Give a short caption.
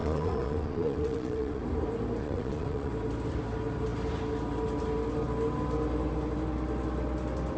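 Interior ride sound of a 2005 New Flyer D40LF transit bus: its Cummins ISL diesel engine and ZF Ecomat automatic transmission running under a constant low rumble, with engine and drivetrain tones slowly rising and falling several times as the bus speeds up and slows. Light rattles from the cabin fittings are heard throughout.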